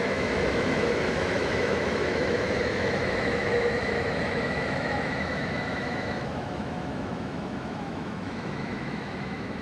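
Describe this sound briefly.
Tatra T3R.PLF tram running on its rails: a steady high whine over the rumble of wheels on track.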